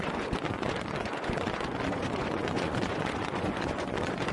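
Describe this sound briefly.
Steady rush of wind and road noise from a car driving at speed, with wind buffeting the microphone.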